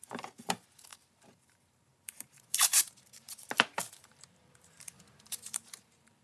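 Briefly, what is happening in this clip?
Yellow painter's tape being pulled off the roll and torn in short rips, with crinkling as it is pressed and wrapped around a shovel handle.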